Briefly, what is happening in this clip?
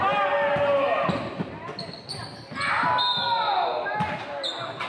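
Basketball game in a large, echoing gym: a ball bouncing on the hardwood court mixed with shouting from players, coaches and spectators.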